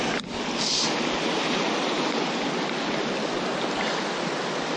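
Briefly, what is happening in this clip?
Steady rush of a fast-flowing creek.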